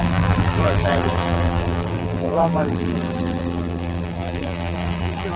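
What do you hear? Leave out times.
Several men's voices talking over a steady low hum of a vehicle engine running.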